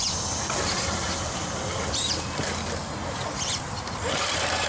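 Electric RC rock crawler grinding slowly up over rocks: its motor and gears run under load while the tyres scrabble on stone, with a louder scrabble about four seconds in. A few short high squeaks cut through.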